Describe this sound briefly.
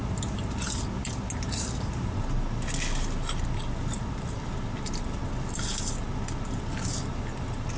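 Close-up eating sounds: a person chewing and biting french fries, with scattered short mouth clicks over a steady low hum.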